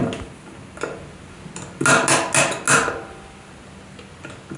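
Ratchet of a MetMo Driver ratcheting screwdriver clicking as its side arm is turned: the spring-loaded pin snaps into the slots of the castellated chuck. A quick run of four sharp metallic clicks comes about one and a half seconds in, and three more near the end.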